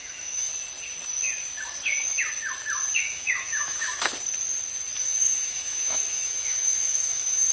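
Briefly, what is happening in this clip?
Forest ambience: small birds chirping and a steady high insect drone.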